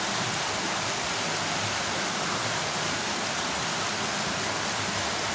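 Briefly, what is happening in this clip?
River water rushing over rocks in a small cascade, a steady splashing rush.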